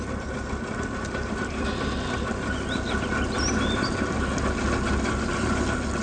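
Outboard motor of a Tracker Targa aluminum fishing boat running under way, growing gradually louder as the boat picks up speed, with a steady rush of water and wind.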